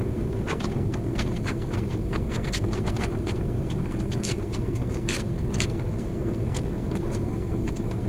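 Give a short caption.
Irregular small clicks and smacks of someone eating chicken biryani, over a steady low background rumble.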